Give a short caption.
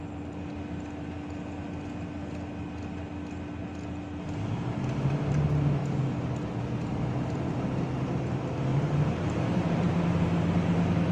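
Hitachi EX1200 excavator's diesel engine running.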